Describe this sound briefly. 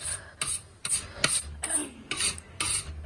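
Close-miked eating sounds: steel chopsticks clicking and scraping against a steel tray while picking up noodles, with many sharp irregular clicks and a few dull low thumps.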